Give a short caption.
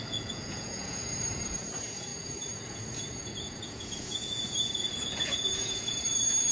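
KRL Commuter Line electric train rolling past with a steady low rumble of wheels on rail.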